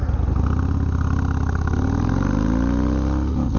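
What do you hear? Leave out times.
Harley-Davidson Dyna's V-twin engine under way, running steadily.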